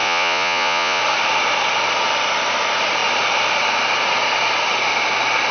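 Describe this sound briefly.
Electric heat gun blowing steadily, held over a vinyl RC chassis skin to dry out leftover water under it and soften the material.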